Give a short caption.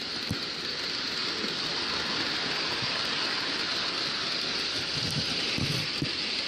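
Bachmann Thomas electric model train running on its plastic track: a steady high-pitched whirring hiss from the small motor and wheels, a little louder as the train passes close, with a few clicks over the track joints.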